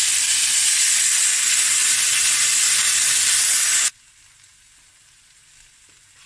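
Water hitting a hot stainless-steel pan of browned chicken and rendered fat, sizzling loudly and flashing to steam. The hiss cuts off suddenly about four seconds in, leaving only faint room tone.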